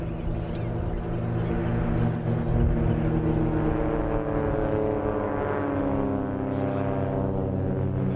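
Piston engines and propellers of three aerobatic biplanes (Pitts S-1 Special, Ultimate 10-300 and Christen Eagle II) droning overhead in close formation. Several engine notes overlap, and from about halfway through they slowly shift in pitch.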